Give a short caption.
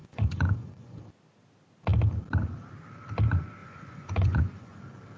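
Irregular clicks of a computer keyboard and mouse being worked, each with a dull thud under it, in small clusters of one or two strokes, about a dozen in all.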